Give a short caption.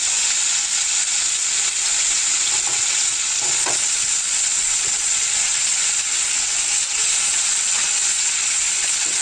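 Skewered chicken tikka pieces sizzling steadily in shallow oil on a flat tawa pan over low heat.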